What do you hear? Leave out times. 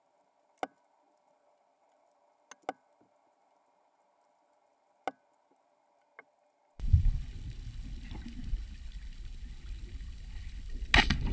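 Underwater camera audio during a spearfishing dive.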